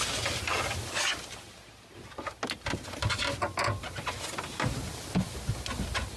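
Hands working wiring connectors and plastic dash parts behind a truck's dash: rustling at first, then a run of small clicks and knocks, one sharper click about five seconds in.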